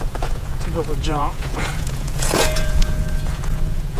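Steel shovel striking and scraping hard, rocky desert ground, with a sharp strike right at the start and another about two and a half seconds in, the second followed by a brief ringing tone from the blade. A steady low rumble of wind on the microphone runs underneath.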